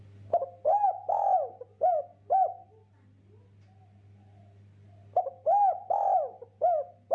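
Spotted dove cooing: two phrases of about five arching coos each, the first starting about half a second in and the second about five and a half seconds in. A faint steady low hum lies underneath.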